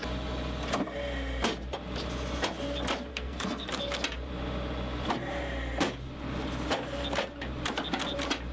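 Excavator engine running under a loud low hum, with frequent irregular metal clanks and short squeals as its arm-mounted tree-planting head works.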